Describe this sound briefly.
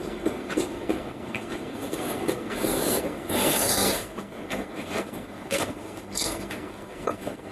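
Soft, scattered clicks and short rustles as macaques pick food out of a stainless steel bowl, with a few brief louder rustling bursts.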